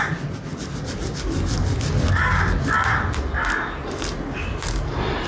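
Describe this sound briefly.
Crow cawing in a series: about six harsh caws in quick succession.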